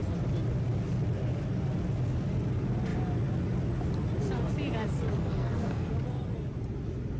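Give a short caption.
Airliner cabin noise: a steady low hum.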